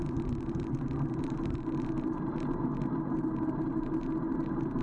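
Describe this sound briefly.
Dull, steady road noise from a fatbike rolling downhill on asphalt: its wide tyres humming on the road, mixed with wind rushing over the handlebar-mounted action camera's microphone.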